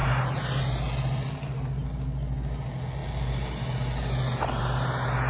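Hiss of a Bernzomatic handheld gas torch flame heating plastic on a kayak hull. The hiss fades from about half a second in as the torch is moved off, then comes back near the end, over a steady low hum, with one small click shortly before it returns.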